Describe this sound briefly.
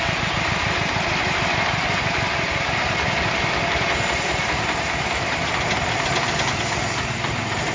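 Jiang Fa single-cylinder diesel engine running steadily with an even, rapid chugging pulse.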